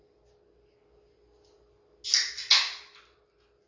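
An aluminium beer can being cracked open about two seconds in: a sharp snap of the tab and a short hiss of escaping gas, with two peaks about half a second apart.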